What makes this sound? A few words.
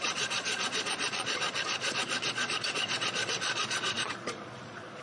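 handsaw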